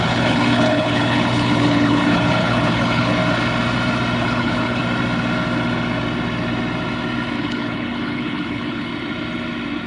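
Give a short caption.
Belarus MTZ 892.2 tractor's four-cylinder turbo-diesel engine running steadily under heavy load while it pulls a mounted plough through the soil. It grows louder as the tractor passes close by.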